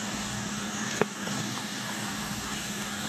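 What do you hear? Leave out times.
A spoon stirring and scraping diced chicken in a frying pan, with knocks of pots and utensils, over a steady low hum.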